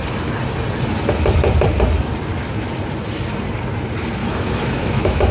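Chicken and vegetables sizzling as they stir-fry in a non-stick pan, with a black plastic spoon knocking and scraping against the pan in two short flurries, about one and a half seconds in and again near the end.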